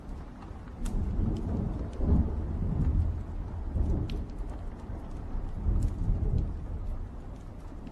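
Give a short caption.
Wood fire burning in a fireplace.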